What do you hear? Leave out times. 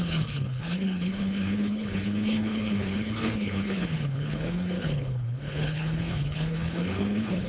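Ford RS200 Evo's turbocharged four-cylinder engine under hard driving, heard from inside the cabin. The engine pitch climbs and drops again and again as the car accelerates, lifts and changes gear.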